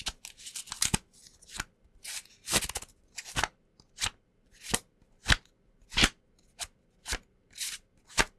small paper notes
me tossing around and running my fingers through a stack of sticky notes. recorded at my desk.